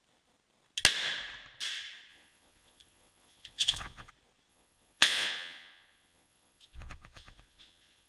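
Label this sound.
rifle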